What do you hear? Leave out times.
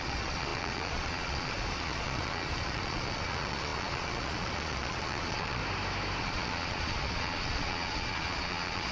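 Large vertical band sawmill running and sawing along a teak log: a loud, steady, even noise of blade and machinery with a low hum underneath, unchanging throughout.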